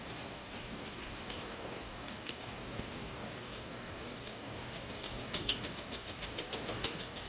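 A cat lapping water, faint. Scattered soft wet ticks are followed, about halfway through, by a quick run of about a dozen tongue clicks lasting some two seconds.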